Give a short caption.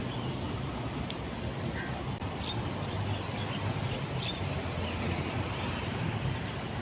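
Outdoor riverside ambience: a steady low hum with a high thin whine above it, and a few faint, short bird chirps.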